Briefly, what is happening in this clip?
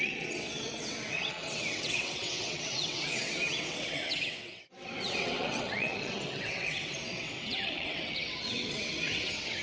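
Many caged cardinals singing and chirping at once, a dense overlapping chorus of short high notes, over a low murmur of people's voices.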